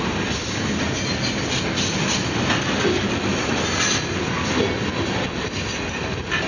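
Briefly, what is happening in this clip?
Freight cars of a passing mixed freight train rolling by close at hand: a steady rumble of steel wheels on the rails, with scattered sharp clicks and clanks from the wheels and couplings.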